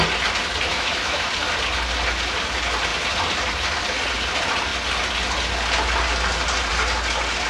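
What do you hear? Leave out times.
Hand kneading a crumbly wheat-flour and ghee dough in a steel mixing bowl: a steady crackling, rustling squish as the dough is pressed and worked.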